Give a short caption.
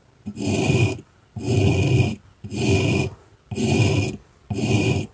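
Steel chisel edge of a homemade bullet-casing chisel being honed on a flat sharpening stone.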